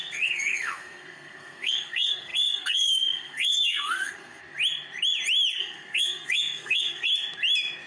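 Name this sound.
parakeet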